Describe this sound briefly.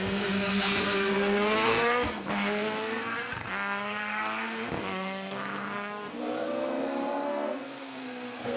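Race cars coming through the bends one after another, their engines revving hard and rising in pitch through the gears, dropping back at each shift or lift-off.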